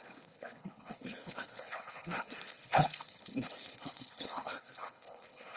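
A dog making short, irregular vocal noises while playing, with scuffling and handling noise mixed in; the loudest sound comes about three seconds in.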